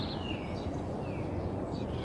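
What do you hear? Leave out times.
Outdoor nature ambience.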